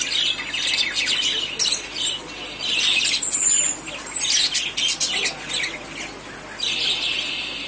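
A cageful of budgerigars chattering: many high chirps and warbles overlapping without a break.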